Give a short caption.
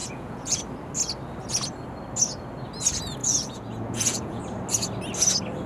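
House sparrow nestlings begging from inside a nest box.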